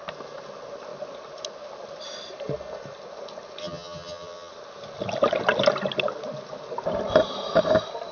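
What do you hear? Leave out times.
Scuba diver's breathing through a regulator, heard underwater.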